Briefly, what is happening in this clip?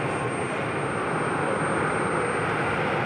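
Boeing 737-800's CFM56 turbofan engines running at taxi power, a steady jet engine noise with no rise or fall.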